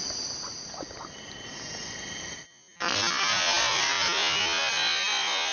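Forest insects buzzing steadily in a high-pitched chorus. After a brief drop-out about two and a half seconds in, a louder, harsher buzz takes over.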